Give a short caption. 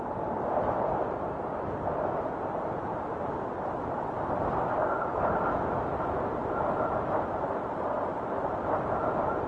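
Steady rush of strong wind, a dense unbroken roar of tornado-like wind noise.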